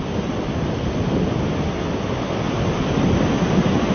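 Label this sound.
rushing noise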